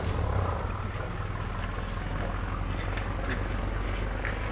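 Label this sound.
vehicle engine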